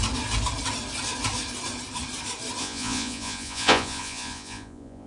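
A utensil stirring a pudding mixture in a stainless steel pot on the hob: a faint, repeated rubbing scrape against the pan. A short knock comes about three and a half seconds in, and a louder one near the end.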